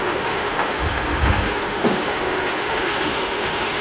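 Pumpkin pieces sizzling steadily in a non-stick frying pan while being stirred with a spatula, with a few soft knocks of the spatula against the pan.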